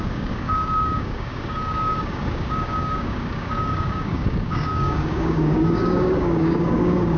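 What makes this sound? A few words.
bulldozer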